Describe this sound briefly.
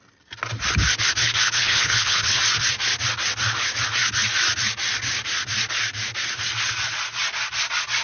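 Hand sanding of wooden plank stair treads with a sheet of abrasive paper.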